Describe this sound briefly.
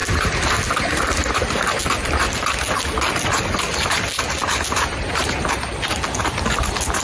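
A Cavalier King Charles Spaniel's paws, in booties, pattering on asphalt as it trots.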